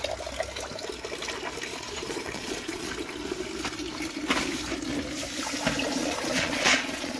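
A steady stream of water pouring from a pipe outlet into a temporary fish pool, splashing on the surface, with two sharper splashes about four and six and a half seconds in.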